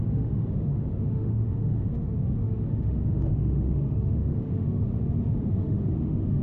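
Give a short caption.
Steady low rumble of a car cruising at speed: tyre and engine noise heard from inside the car.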